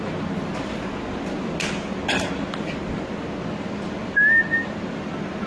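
Pruning shears snipping through bamboo skewers with two sharp cracks about half a second apart. A few seconds later come a few short whistled notes; the first is the loudest and highest, and the later ones are fainter and lower.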